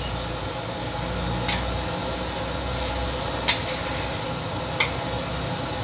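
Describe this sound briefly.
Squid cooking in broth in a large steel wok.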